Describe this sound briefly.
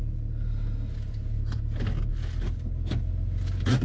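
Low steady rumble of a car's engine and tyres heard from inside the cabin as the car rolls slowly to a stop.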